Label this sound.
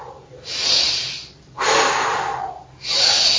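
breathing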